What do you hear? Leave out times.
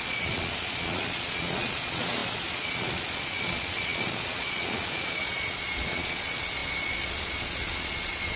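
Jet engine of a jet-powered Kenworth show truck running steadily: a loud rush with a high, even turbine whine.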